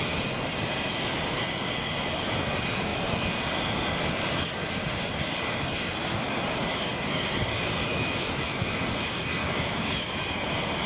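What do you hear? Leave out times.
English Electric Lightning's twin Rolls-Royce Avon turbojets running at ground idle: a loud, steady jet whine over a rushing noise.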